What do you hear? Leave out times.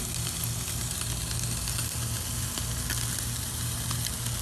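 Herb-butter-rubbed rack of elk searing on a kamado charcoal grill's grate at about 500°, a steady sizzle with small scattered pops and crackles as the butter and fat hit the hot grate during the reverse sear.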